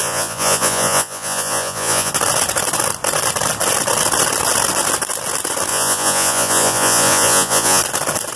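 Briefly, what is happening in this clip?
Dominator Fireworks 'Dante's Peak' fountain firework burning, spraying sparks with a steady hissing rush studded with crackles.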